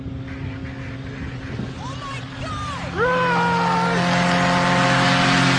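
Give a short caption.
Model aircraft engine running in the air as the plane spins down after losing its right wing.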